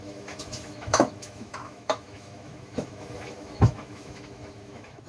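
A few sharp knocks and clinks as a glass sauce jar and tableware are handled and set down, the loudest about a second in and again just before four seconds. Under them runs a steady low hum that stops near the end.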